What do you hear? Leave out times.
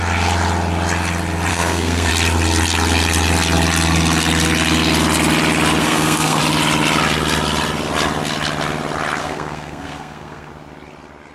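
Single-engine propeller airplane flying past.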